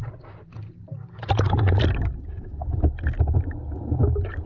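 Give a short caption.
GoPro camera in its waterproof housing going under the sea surface and sinking.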